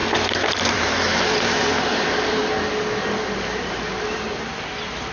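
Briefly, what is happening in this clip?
Ragley Blue Pig mountain bike rattling and knocking as it is ridden over paving and up steps: sharp clatters in clusters.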